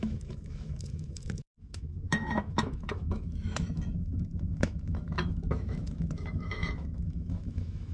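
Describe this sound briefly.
Metal clanks, knocks and clinks from working a small cast-iron wood stove: the round cooktop lid lifted off with its lifter and an enamel coffee pot set down in the opening. A steady low rumble runs underneath.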